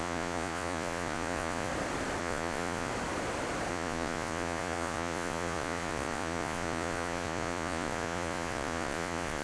Limburg an der Lahn, Deutschland - flow of river Lahn
flow oth the river at the embankment of the water mill
(Sony PCM D50, DPA4060)
13 July 2014, ~18:00